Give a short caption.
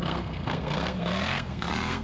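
ATV engine revving hard, its pitch rising and falling over and over as the quad fights up through deep mud ruts with its tyres spinning and throwing dirt.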